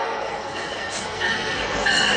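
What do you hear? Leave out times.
Diesel freight locomotive air horns.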